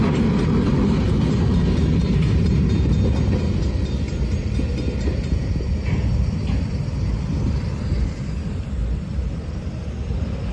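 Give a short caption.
Freight train of tank cars and open hopper cars rolling through a grade crossing: a steady rumble and clatter of steel wheels on rail.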